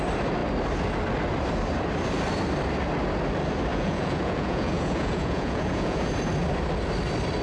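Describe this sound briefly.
Freight cars of a mixed freight train rolling steadily across a steel girder bridge: a continuous loud rumble of wheels on rail with clickety-clack. Thin, high wheel squeals come and go.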